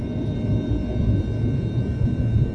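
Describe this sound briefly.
Jet airliner rolling fast down the runway, heard from inside the cabin: a loud, steady low rumble from the engines and wheels, with thin, steady engine whines above it.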